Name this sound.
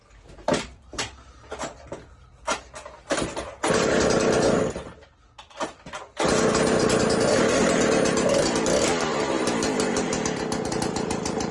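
chainsaw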